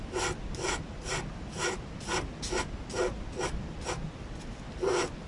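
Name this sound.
pencil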